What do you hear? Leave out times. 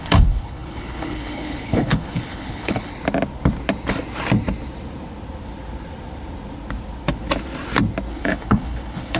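Car interior trim being worked by hand.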